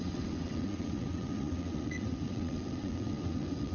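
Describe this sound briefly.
Smelting furnace's burner running steadily: an even, deep rush of noise with faint steady whine tones above it, while the crucible charge is at heat.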